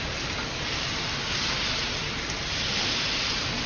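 Aerosol spray can spraying: a steady hiss.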